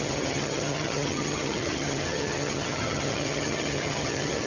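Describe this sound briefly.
Waterfall pouring: a loud, steady rushing roar of falling water.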